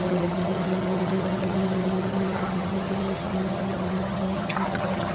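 Small open boat's outboard motor running steadily across the water: a low, even drone with a light wash of water. Its higher tone fades about half a second in, and a few faint knocks come near the end.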